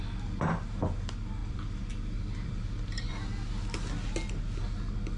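A ceramic teacup set down on a wooden table with a sharp knock, followed by a second, lighter knock; then scattered light clicks of chopsticks against a rice bowl, over a steady low hum.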